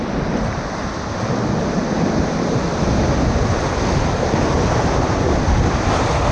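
River rapids rushing and churning around a raft as it runs through whitewater, a steady hiss of moving water with wind noise on the microphone.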